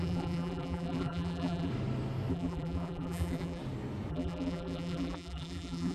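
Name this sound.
electric train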